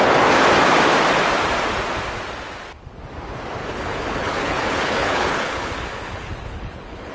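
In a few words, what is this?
ocean waves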